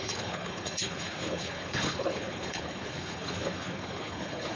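Kitchen handling sounds while making fufu: flour tipped from a plastic tub into a metal pot and a wooden paddle set into it to stir, with a few sharp knocks about one and two seconds in over a steady low hiss.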